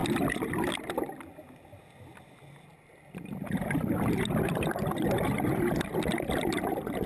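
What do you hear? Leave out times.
Scuba diver's regulator breathing underwater.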